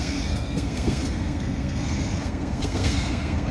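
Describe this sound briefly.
Thameslink Class 700 (Siemens Desiro City) electric multiple unit moving slowly past the platform, a steady low rumble.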